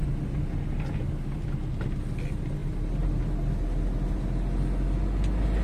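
Car engine and road noise heard from inside the cabin while driving: a steady low rumble that grows stronger about three seconds in.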